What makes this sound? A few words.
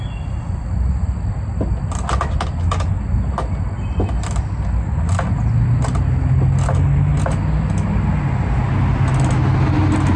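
hand tools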